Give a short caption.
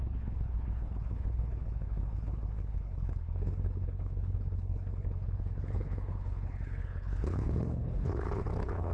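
Jaguar F-Pace SVR's 5.0-litre supercharged V8 idling, heard at its quad tailpipes.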